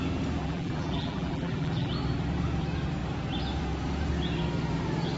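Birds chirping in short high calls, about one every half second to a second, over the low, steady running of a large vehicle's engine.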